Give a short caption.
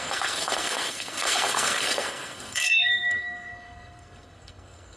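Crackling, rustling noise.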